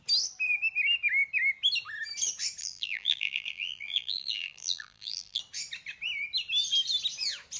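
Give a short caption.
Caged oriental magpie-robin (kacer) singing very loudly: long runs of rapid, varied whistles and chattering notes.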